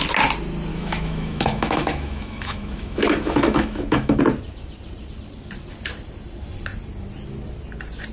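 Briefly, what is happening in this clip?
Hard plastic toy kitchen pieces being handled and set down.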